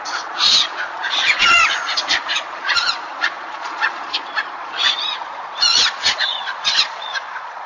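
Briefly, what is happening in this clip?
A flock of gulls calling, many short harsh cries overlapping at irregular intervals, over a steady background noise.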